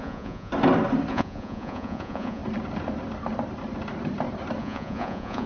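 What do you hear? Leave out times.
Hard plastic parts of a tower fan's housing being handled and pressed together on a workbench.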